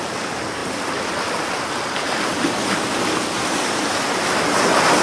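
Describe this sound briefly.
Ocean surf.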